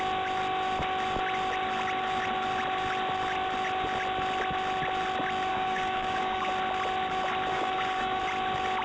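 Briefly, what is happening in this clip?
Steady electrical whine and hiss from a nest-box camera's audio, with faint scattered scratches and ticks from a bird shifting about in the nest over her chicks.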